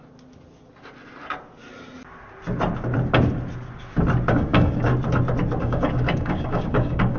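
Metal clinks, knocks and rattles of tools and parts as a tapered-roller trunnion bearing is worked out of its housing. About a third of the way in, a steady low machine hum starts and runs under them.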